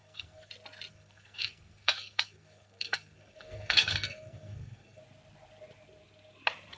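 Clay pots and a clay diya clinking and knocking against a steel plate as they are handled and set down: a string of sharp clinks, the loudest cluster about halfway through and two more sharp clinks near the end.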